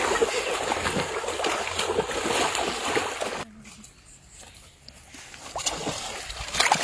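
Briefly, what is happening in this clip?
Shallow water splashing and sloshing as people wade through it, a metal pot being pushed along the surface.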